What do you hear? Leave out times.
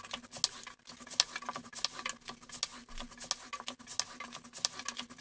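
A long thin wooden rolling pin (oklava) rolling a sheet of dough thin on a wooden board, with many light, irregular clicks and taps.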